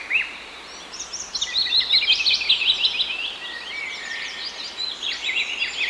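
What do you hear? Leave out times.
Birds singing.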